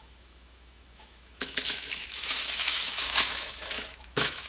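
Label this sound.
plastic packaging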